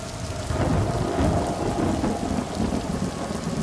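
Steady rain with a low rumble of thunder that swells about a second in and rolls on.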